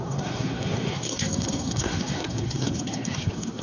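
Dog leash clips and harness tags jingling: a few light metallic clinks about a second in and again at two seconds, over otherwise near silence.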